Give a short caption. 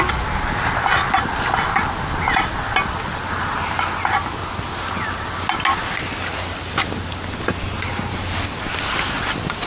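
Metal spoons clinking and scraping against metal cooking pots and bowls at a camp stove: irregular sharp taps with a short ring, and soft scraping between them.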